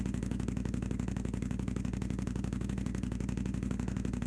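ATV engine idling steadily at an even, fast pulse.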